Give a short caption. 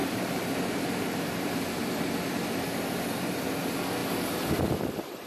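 American Standard Heritage 12 central air conditioner's outdoor condensing unit running: a steady rush of air from the condenser fan over a low, even hum.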